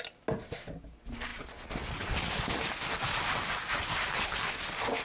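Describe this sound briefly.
A sharp knock.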